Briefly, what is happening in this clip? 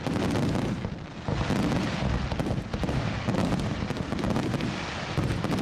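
A dense, unbroken barrage of aerial firework shells bursting in quick succession, bangs overlapping with crackle: the finale of a fireworks display.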